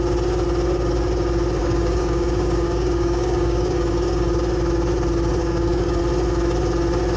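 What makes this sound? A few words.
boat engine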